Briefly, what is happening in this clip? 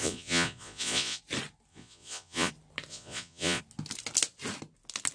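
Thick, sticky slime being stretched and folded by hand, giving rapid wet clicks and crackles as it pulls apart and trapped air pockets pop. The sound comes in bursts with brief pauses.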